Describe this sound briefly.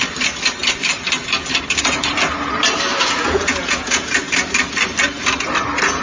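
Wire crimping machine running.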